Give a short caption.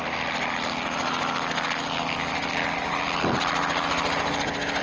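Light helicopter flying low, its rotor and engine droning steadily.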